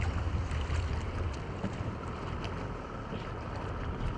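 Wind rumbling on the microphone over a steady rush of water from a kayak moving on the sea, with a few light ticks. The rumble is heaviest in the first second and a half.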